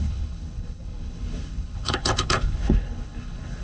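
New seat belt hardware being handled: a quick run of four or five sharp clicks about two seconds in, then a single duller knock.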